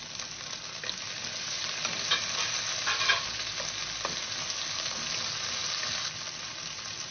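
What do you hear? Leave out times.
Oil sizzling in a nonstick wok as sliced radishes, garlic, chilli and cherry tomatoes fry, with a wooden spatula stirring and scraping through them in many small clicks.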